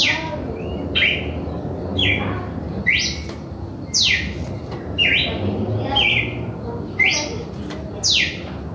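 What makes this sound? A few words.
cardinal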